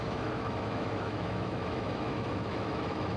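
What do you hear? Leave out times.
Diesel locomotive running at speed, heard from inside its cab as a steady drone of engine and rolling noise with a faint constant whine.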